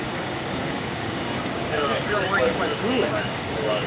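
Steady drone of vehicle engines running, with people talking in the background from about halfway through.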